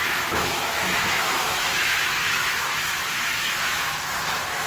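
Water from a handheld shower head spraying steadily onto a dog's wet coat, an even hiss.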